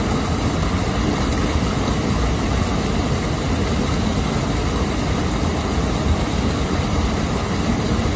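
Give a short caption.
Water pouring over a weir into a foaming plunge pool: a steady, unbroken rush with a deep rumble underneath.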